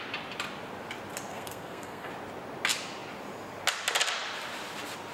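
Scattered light, sharp clicks and taps from hand work on the engine's timing-belt area: a single one about three seconds in and a quick cluster around four seconds, over low room hiss.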